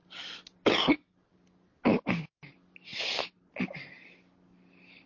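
A person coughing in a string of short, harsh bursts, the loudest about half a second in, with some throat clearing, heard through a live-stream phone call over a low steady hum.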